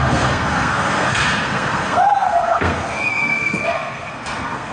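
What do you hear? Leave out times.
Ice hockey play heard from the goal: three sharp knocks of stick and puck, with players shouting.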